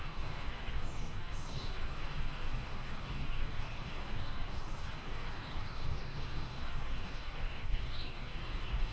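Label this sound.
songbird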